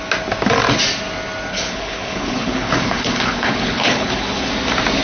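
Hard plastic knocking and clicking as baby feeding bottles are set into the plastic rack of a microwave steam steriliser: a handful of light taps, with a louder knock about half a second in.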